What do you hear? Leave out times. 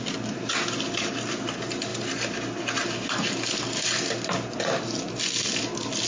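Kitchen prep handling sounds: a run of small clicks, taps and crinkling as an ingredient container and measuring spoons are handled. A steady electric fan hum runs underneath.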